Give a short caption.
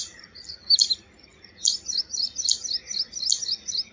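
Zitting cisticola calling.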